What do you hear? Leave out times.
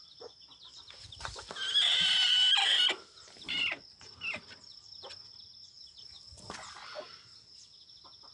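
A brood of chicks peeping in many short, high cheeps while a hen clucks among them.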